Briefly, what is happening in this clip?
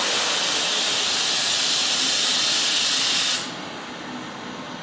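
A loud, steady hiss of compressed air venting from a train's air system.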